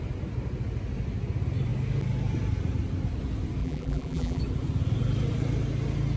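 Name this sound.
vehicle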